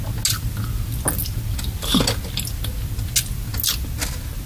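A person chewing a mouthful of bacon-wrapped quail: a few faint, scattered mouth clicks and smacks, the clearest about half a second in.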